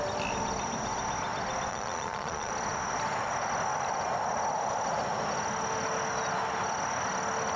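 Insects trilling steadily in the grass: a high, continuous buzz with a faint regular pulse over a constant outdoor hiss.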